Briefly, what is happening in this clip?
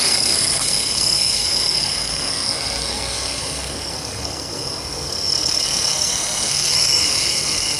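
KDS 450 electric radio-controlled helicopter in flight.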